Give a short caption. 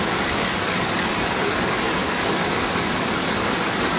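Floodwater of a river in flood rushing in a steady, loud wash of noise.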